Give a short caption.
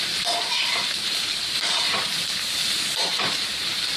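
King oyster mushrooms sizzling as they fry in a pan, with a metal spoon knocking and scraping against the pan as they are stirred.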